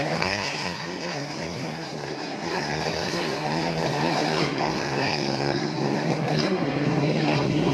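Many motocross dirt bikes running on the track at once, their engines blending into a steady, dense drone that grows gradually louder over the last few seconds.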